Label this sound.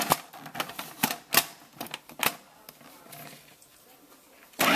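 food processor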